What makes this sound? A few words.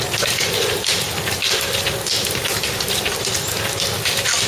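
ski poles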